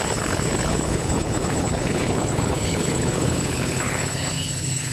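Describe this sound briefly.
Quadcopter's motors and propellers buzzing steadily, heard from the camera mounted on it.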